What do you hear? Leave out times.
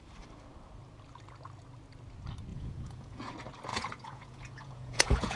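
Water splashing and trickling as an arrowed fish is hauled out of the water into a boat, with a string of knocks and thumps against the boat's hull and deck hatch.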